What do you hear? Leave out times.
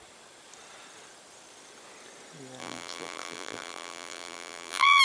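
Elk cow call blown loudly by a hunter: three cow mews, each starting high and sliding down in pitch.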